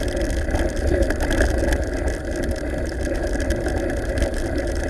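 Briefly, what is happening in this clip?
Steady rumbling noise of a mountain bike being ridden over a gravel track, heard from a camera carried on the bike: wind on the microphone and tyres rolling on loose gravel.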